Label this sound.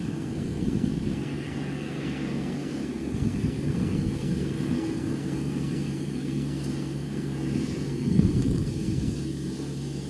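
engine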